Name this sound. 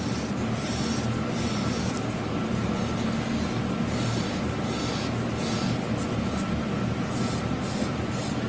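marker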